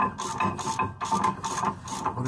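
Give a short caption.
Hand ratchet clicking rapidly and evenly as it undoes a brake caliper carrier bolt, each click with a slight metallic ring.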